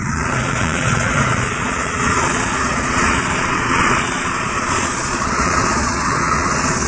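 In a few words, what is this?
spray gun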